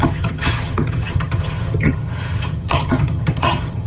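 Typing on a computer keyboard: irregular keystroke clicks in short runs, with a couple of harder key hits about three seconds in.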